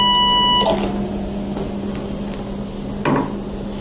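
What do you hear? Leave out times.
Eclipse Force 400 electrosurgical cautery unit sounding its steady high activation tone during bipolar macro-mode coagulation, with a few faint clicks.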